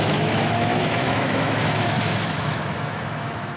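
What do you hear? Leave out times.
A car driving away on a wet road.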